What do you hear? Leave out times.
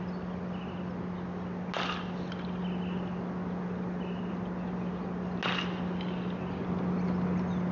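A baseball bat hitting pitched balls in batting practice.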